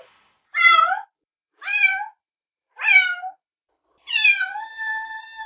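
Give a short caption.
Kitten meowing: about eight short, high-pitched meows in a row.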